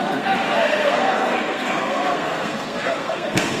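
Players calling out in a reverberant gymnasium during a dodgeball game, a din of distant voices, with a sharp thump near the end, typical of a dodgeball striking a player or the floor.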